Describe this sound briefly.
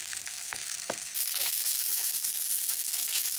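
Large bone-in beef ribs sizzling on an electric grill pan.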